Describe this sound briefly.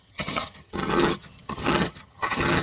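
Crisp, thin baked pastry sheets being crushed by hand into crumbs in a metal tray: about six separate crunching, scraping strokes.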